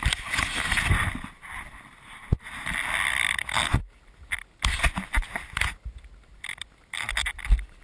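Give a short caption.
Rushing, buffeting noise and knocks on a handheld action camera's microphone as it is moved about.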